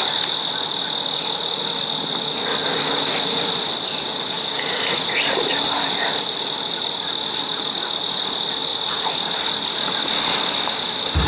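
A steady, high-pitched insect chorus trills without pause, with a short low rustle near the end.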